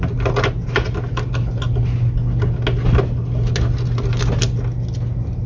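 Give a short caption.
Irregular light clicks and taps of plastic as flat ribbon cables and connectors are handled and pressed into place inside an opened Canon Pixma MG6820 printer, over a steady low hum.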